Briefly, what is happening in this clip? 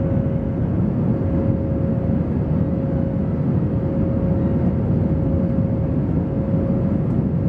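Steady cabin noise of an Airbus A320 in flight: the drone of the jet engines and rushing airflow heard from a window seat.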